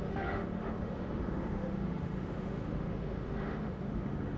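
Motorcycle engine running steadily while being ridden, over a constant rush of road and wind noise.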